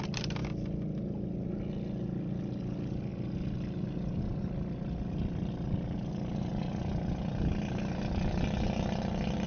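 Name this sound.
engine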